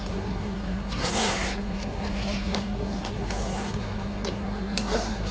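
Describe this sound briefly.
Close-up eating sounds: chewing, mouth noises and spoon clicks against a bowl, over a steady low hum.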